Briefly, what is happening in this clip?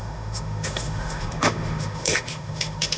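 Hands handling paper and fabric on a cutting mat: faint rustling.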